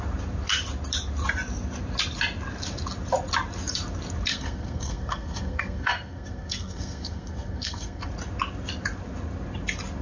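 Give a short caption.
Close-up eating sounds of dry instant noodles: chewing and wet mouth clicks, with scattered light clicks from wooden chopsticks and a wooden spoon.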